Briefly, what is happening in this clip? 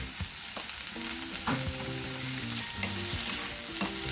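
Raw chicken pieces sizzling in hot olive oil with sautéed garlic, ginger and onion, stirred with a wooden spatula that clicks now and then against the pot.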